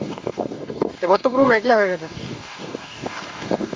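Splashing and sloshing of river water as a person wades through it, with a voice calling out in the middle.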